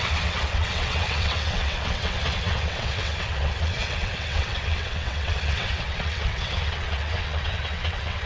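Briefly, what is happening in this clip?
Distant double-headed steam train, two 2-8-0 Consolidation locomotives hauling carriages, running away from the listener, its sound fading slowly.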